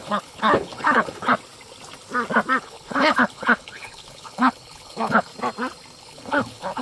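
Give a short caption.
Ducks quacking.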